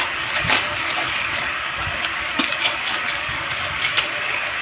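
Hands picking at and peeling packing tape on a cardboard box, with a sharp crackle about a second in and a few smaller taps and crinkles later, over a steady background hiss.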